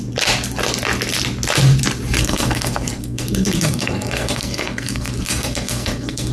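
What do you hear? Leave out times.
Foil wrapper of a 1990-91 Skybox basketball card pack crinkling and tearing as it is pulled open by hand, a stiff pack that is hard to open.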